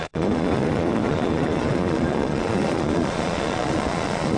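GWR Class 800 IET train running past along the platform: a steady, loud rush of wheel and running noise.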